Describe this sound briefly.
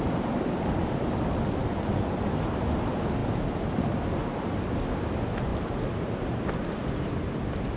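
Steady rushing of a fast creek flowing over rocks, mixed with wind buffeting the microphone.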